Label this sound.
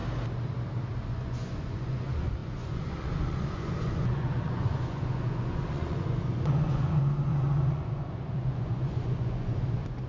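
hum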